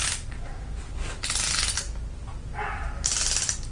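Ratchet of a torque wrench clicking in three quick bursts as the handle is swung back and forth, tightening a cylinder head bolt on a 12-valve VR6 engine, with a sharp single click near the end.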